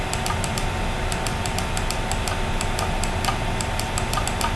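Computer mouse clicking repeatedly: short, sharp clicks at an irregular pace of a few per second as points are placed with a pen tool, over faint hiss and a low hum.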